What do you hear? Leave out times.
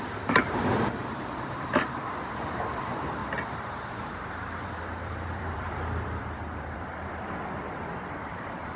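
Steady traffic noise from a road.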